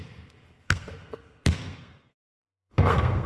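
A basketball bouncing three times, the bounces coming slightly closer together, each ringing out with a roomy echo. A sudden loud wash of noise begins near the end.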